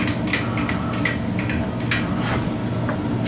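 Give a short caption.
Litex Diamond Crystal 52-inch ceiling fan motor humming steadily as it runs on high speed.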